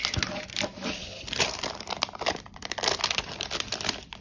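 Cellophane sleeves and plastic packaging crinkling as they are handled and opened by hand. Many quick crackles follow one another, dying down near the end.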